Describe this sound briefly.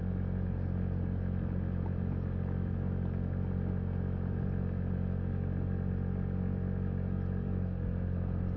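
Honda Ruckus scooter's small single-cylinder four-stroke engine running at a steady cruising speed under way.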